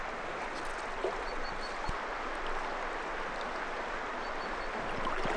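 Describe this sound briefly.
Steady rush of a river flowing.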